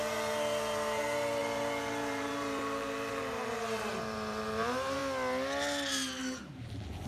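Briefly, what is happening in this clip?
Kawasaki ZX-14 drag bike's inline-four engine revved up hard and held at high rpm for a burnout, the rear tyre spinning on the pavement.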